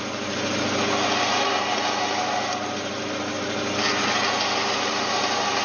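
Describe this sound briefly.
Band saw running with a steady motor hum while cutting the corners off a small square wood blank.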